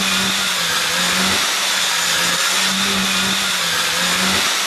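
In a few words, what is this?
machine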